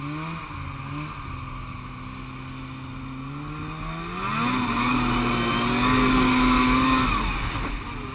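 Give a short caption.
Snowmobile engine running under throttle, its pitch rising and falling as the rider speeds up and eases off.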